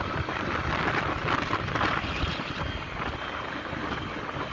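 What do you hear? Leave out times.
Wind rushing over the microphone of a camera riding in open air through traffic, with steady vehicle engine and road noise underneath.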